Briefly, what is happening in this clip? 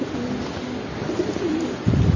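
Domestic pigeons cooing close by.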